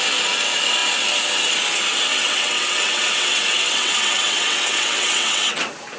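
Union Pacific Big Boy 4014 steam locomotive venting steam and water beside its running gear with a loud, steady hiss that cuts off abruptly near the end. This is water and steam being dumped onto the ground until there is enough pressure to push feedwater into the boiler.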